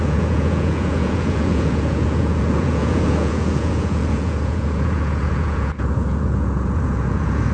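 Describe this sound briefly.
Breaking surf as a steady roar on the beach, under a constant low engine hum.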